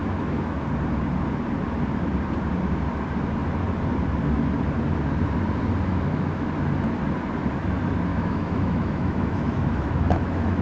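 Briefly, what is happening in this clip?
Plastic toy animals knocking against each other and the cardboard box as they are handled: a few sharp clicks.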